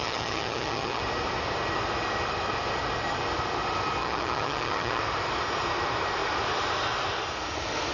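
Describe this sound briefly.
Jet airliner engines running loud and steady at close range.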